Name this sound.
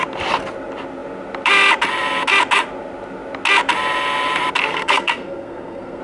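autofocus motor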